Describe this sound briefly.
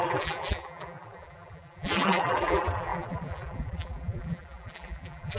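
12-gauge Remington 870 pump-action shotgun firing.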